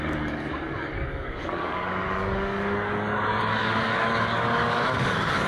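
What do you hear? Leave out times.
2013 Ford Focus ST's turbocharged 2.0-litre four-cylinder through an MBRP catless downpipe, accelerating hard: the engine pitch climbs again and again, dropping sharply at each gear change as the car pulls away.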